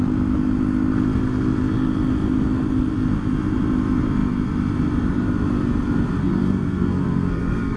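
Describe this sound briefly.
Motorcycle engine running steadily at cruising speed, with low wind rumble on the bike-mounted microphone.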